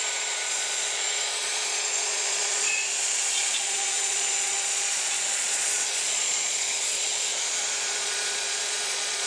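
Plunge router running at full speed with a steady high whine, its 1/4-inch bit routing shelf-pin holes through a Woodpeckers template into plywood.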